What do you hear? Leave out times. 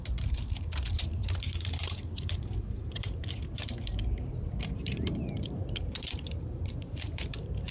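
Metal poles of a lightweight folding camping chair frame clicking and clacking as they are pulled apart and folded together, many sharp knocks at irregular intervals over a steady low rumble.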